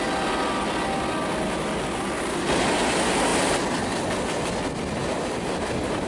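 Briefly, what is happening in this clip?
Freight cars of a Union Pacific manifest train rolling past close by: steady, loud wheel-on-rail noise with clickety-clack as covered hoppers and tank cars pass.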